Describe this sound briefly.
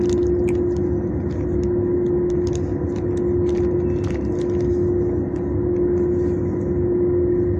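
A steady mechanical hum with one clear pitch over a low rumble, with scattered clicks and crinkles from a plastic zipper bag of treats being handled as a dog sniffs at it.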